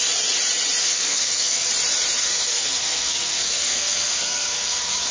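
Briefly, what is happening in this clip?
Circular knitting machine running at speed.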